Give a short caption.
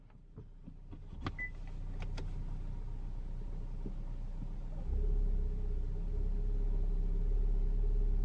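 Cadillac ATS turbocharged 2.0-litre four-cylinder idling just after a cold start, through a catless downpipe, heard as a steady drone.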